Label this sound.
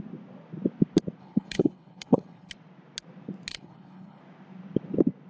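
computer mouse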